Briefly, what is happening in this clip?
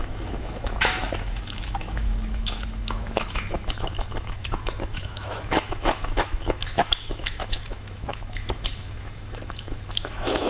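Close-miked eating of whole shrimp in a soy marinade: shells crunching and cracking between the teeth, with wet chewing and sucking at the shrimp.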